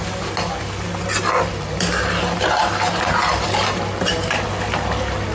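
A steel spoon stirring thick goat-trotter gravy in a non-stick kadai: wet scraping through the gravy with a few sharp clinks of metal against the pan.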